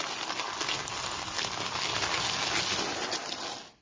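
Crisp fried papad rolls crackling and crunching as a car tyre rolls over them and crushes them, a dense run of fine crackles that cuts off near the end.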